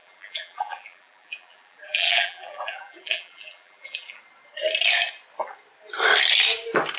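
Close-miked drinking from a glass mug: about four sips and swallows with noisy breaths between them, the longest and loudest a breathy exhale near the end, followed by a short knock.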